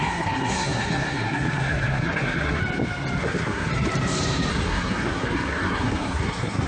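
Fire truck siren sounding one long wail that falls slowly in pitch and drops away faster about six seconds in, over the rumble of city street traffic.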